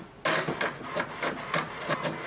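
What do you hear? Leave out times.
HP Envy 6075 inkjet printer starting a print.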